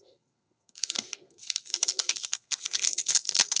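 Foil trading-card pack wrapper crinkling and being torn open, a dense rapid crackle that starts about a second in.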